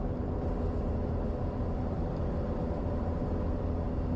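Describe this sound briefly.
Steady road noise inside a moving car: a low rumble of tyres and engine at speed, with a faint steady hum.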